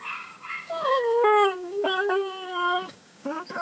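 Basset hound crying: a long whine begins about a second in, falls in pitch and then holds steady, followed by two short whimpers near the end.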